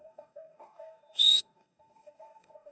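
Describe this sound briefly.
Shepherd's whistle commands to a working Border Collie herding sheep.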